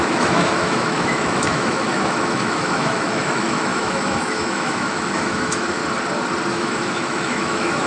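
Children's amusement ride running: a steady mechanical rattling noise with a few faint clicks.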